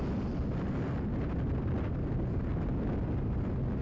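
Loud wind buffeting the microphone of a rider on a moving TVS Ntorq 125 scooter, with the scooter's engine and road noise underneath.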